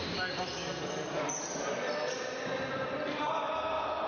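Live basketball game in a gymnasium: players' shoes squeaking on the court and voices calling out during a scramble for the ball under the basket, all echoing in the hall.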